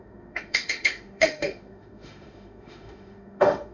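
A quick run of about six sharp clicks and knocks about a second in, then a single loud cough near the end.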